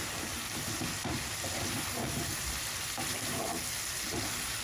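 Eggplant pieces sizzling in hot spiced paste in a nonstick wok, stirred with a wooden spatula that knocks and scrapes against the pan. A sharp knock about a second in is the loudest sound.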